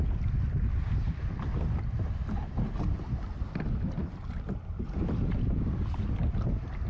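Wind buffeting the microphone on open water, with irregular small slaps and splashes of water against a kayak.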